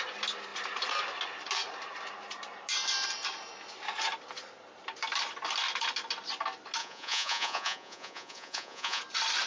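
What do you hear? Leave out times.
Steel pallet jack clanking and rattling as it is wrestled out of a shop press and set down, with many irregular sharp metal knocks and clinks.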